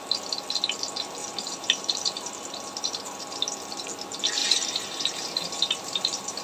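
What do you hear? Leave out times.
Portions of moringa-leaf and gram-flour pakora batter sizzling and crackling in hot refined oil in a non-stick frying pan, with a steady fine crackle that flares up a few times as fresh portions are dropped in. A steady low hum runs underneath.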